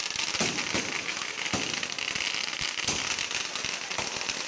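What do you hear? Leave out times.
Consumer fireworks going off.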